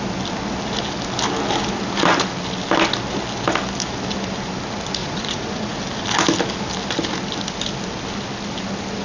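Two rhinoceros beetles, a Japanese rhinoceros beetle and a small Atlas beetle, grappling, their clawed legs and hard shells scratching and clicking against a wooden log and a clear plastic case. There is a sharp click about two seconds in, another about a second later, and a short cluster of clicks about six and a half seconds in.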